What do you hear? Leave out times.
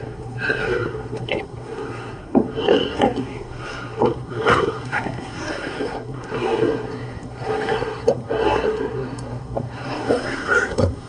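Rubber door seal of a Whirlpool front-loading washer being pressed by hand onto the cabinet's opening: soft rubbing and a few sharp clicks, with the worker's breathing in regular puffs.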